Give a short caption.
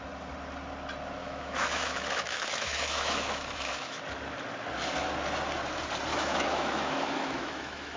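Dry branches and brush crackling and snapping in a continuous crunching, with a low rumble underneath.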